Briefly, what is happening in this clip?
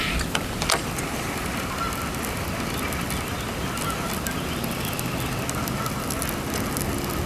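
A cast with a baitcasting reel.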